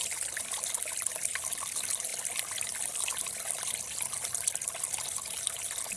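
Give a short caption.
Steady, even high-pitched hiss with a fine crackly texture, like trickling water, holding level throughout with no distinct separate sounds.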